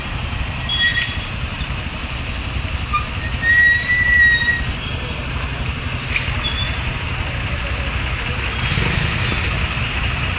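Slow road traffic: the engines of a bus, trucks and motorcycles running in a steady low rumble, with short high-pitched squeaks or chirps over it now and then.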